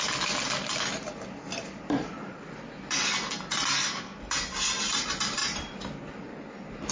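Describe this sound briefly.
Capsules poured from a plastic pill bottle, clattering and rattling onto a stainless steel tray in two long bursts, with a few sharp clicks before.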